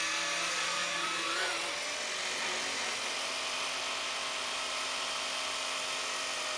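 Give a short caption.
Revell 1:32-scale Lynx radio-controlled model helicopter in flight, its motor and rotors making a high whine whose pitch rises and falls as it manoeuvres.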